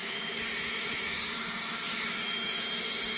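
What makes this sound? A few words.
leaf blower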